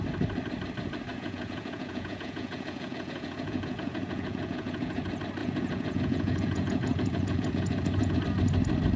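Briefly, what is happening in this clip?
Single-cylinder diesel engine of a two-wheel walking tractor running while it pulls a loaded rice trailer.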